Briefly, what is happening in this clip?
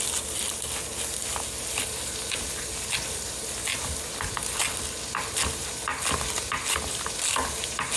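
Chef's knife chopping green onions on a plastic cutting board.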